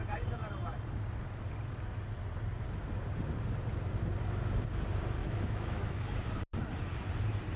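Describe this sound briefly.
Busy street traffic: a steady low rumble of engines and tyres.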